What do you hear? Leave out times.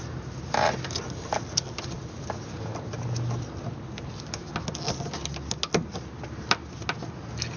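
Irregular light clicks, taps and rattles of gloved hands pushing a wire harness's plastic retaining clips into a car's underbody, over a faint steady low hum.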